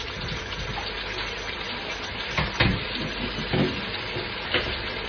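Water running from a kitchen tap, turned on about half a second in and running steadily until near the end, with a few light knocks.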